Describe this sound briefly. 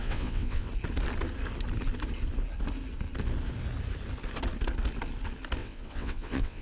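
Mountain bike ridden over rough, rocky trail: wind buffeting the microphone, with tyre noise and frequent knocks and rattles from the bike all the way through.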